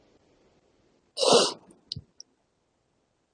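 A single short breath, a sigh or exhale, about a second in, followed by a few faint clicks; otherwise near silence.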